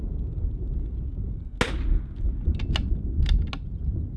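.22LR bolt-action rifle firing a single sharp shot about two seconds in, followed by four lighter clicks, over a steady low rumble of wind on the microphone.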